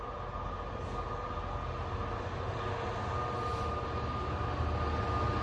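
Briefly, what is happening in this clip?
Diesel-electric freight locomotive approaching, its engine noise and a steady whine growing steadily louder.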